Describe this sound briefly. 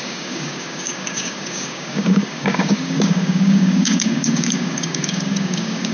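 Small RC shock parts being handled and fitted by hand: scattered clicks and taps of small plastic and metal pieces.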